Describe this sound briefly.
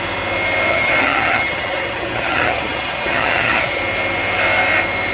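Wood lathe running with a steady hum while a hand-held turning tool makes light, slow finishing cuts on a spinning maple spindle, the hiss of the cut coming and going in a series of short strokes.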